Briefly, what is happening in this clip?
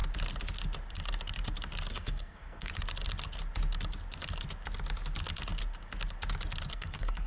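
Fingers typing continuously on a low-profile chiclet-key computer keyboard: a fast, irregular patter of soft key clicks.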